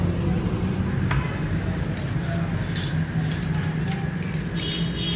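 Steady low hum with light metallic clinks and ticks scattered over it, most between about two and a half and four and a half seconds in.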